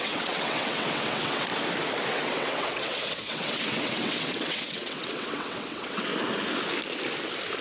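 Small waves breaking and washing up over a pebble beach: a steady rushing hiss that swells with each wave, several times.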